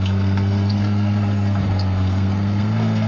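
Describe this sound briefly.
Komatsu D31P bulldozer's diesel engine running steadily under load.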